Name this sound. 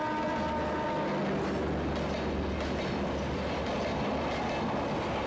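train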